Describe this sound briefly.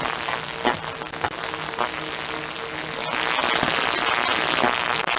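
Computer keyboard typing.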